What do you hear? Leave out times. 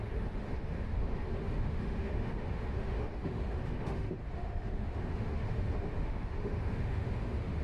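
The 12079 Jan Shatabdi Express passenger train running along the track: a steady, loud rumble of wheels on rail that does not let up.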